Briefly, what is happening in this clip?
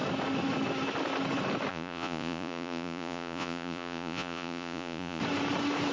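Pakistan Railways RGE-20 diesel locomotive under way, heard from inside its cab: steady, loud running noise.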